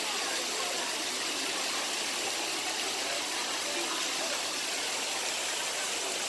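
Steady rush of the Trevi Fountain's cascading water, mixed with the chatter of a large crowd of people.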